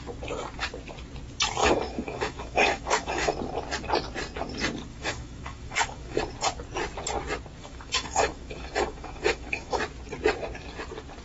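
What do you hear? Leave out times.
Close-miked mouth chewing the last mouthful of jajangmyeon noodles: quiet, irregular wet clicks and smacks of the lips and tongue.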